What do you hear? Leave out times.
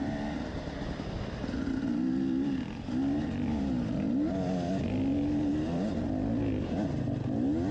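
Husqvarna enduro dirt bike engine revving hard and easing off over and over on a rough, steep trail.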